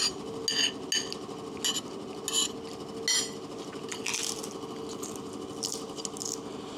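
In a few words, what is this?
spoon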